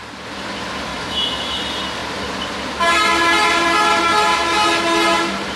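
A vehicle horn sounds one long steady blast of about two and a half seconds, starting about two and a half seconds in, over a low background hum.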